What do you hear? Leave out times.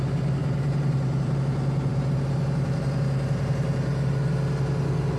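Doosan Solar 140LC-V excavator's diesel engine idling steadily.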